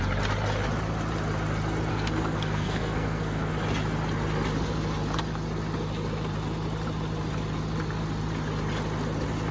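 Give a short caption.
Heavy construction machine's diesel engine running steadily.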